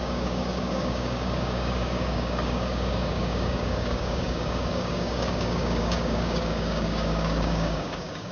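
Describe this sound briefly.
JCB 3DX backhoe loader's diesel engine running under load while the front bucket works.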